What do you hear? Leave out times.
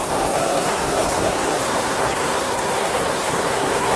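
Shallow mountain river rushing over boulders in whitewater rapids: a steady, even rush of water.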